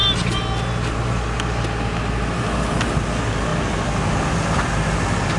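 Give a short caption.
Engine and road noise heard from inside a moving vehicle, a steady low hum with a rushing sound.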